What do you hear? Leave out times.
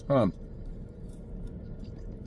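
A car's air conditioning blowing steadily inside the cabin, with a faint steady hum under the rush of air. Faint small clicks and mouth sounds from eating sit above it.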